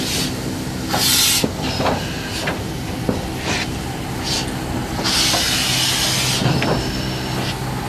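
Class 52.80 steam locomotive 52 8131-6 moving slowly. Steam hisses in several short bursts and one longer hiss about five seconds in, over a steady low hum, with occasional sharp knocks from the running gear.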